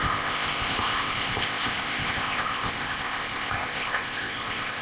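Shredded cabbage and peas sizzling steadily in a nonstick frying pan as a spatula stirs them through, with a couple of light spatula taps near the end.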